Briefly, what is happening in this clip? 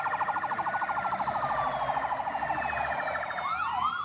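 Several emergency vehicle sirens sounding at once.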